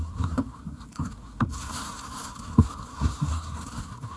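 A cardboard shoe box and its paper wrapping being handled as a pair of shoes is taken out: a few sharp knocks and clicks, then paper rustling and crinkling from about two seconds in.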